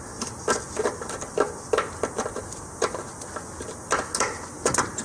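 Scattered light plastic clicks and taps as the ABS wheel speed sensor's electrical connector and wiring are handled and pushed into place, with a few sharper clicks about four seconds in.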